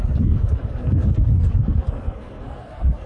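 Wind buffeting a phone's microphone: a loud, uneven low rumble, with faint murmuring underneath and a voice starting near the end.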